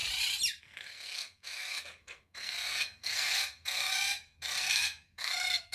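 Monk parakeets (quaker parrots) giving a run of short, harsh squawks, about eleven in a row at roughly one and a half a second, during a squabble over a nest box.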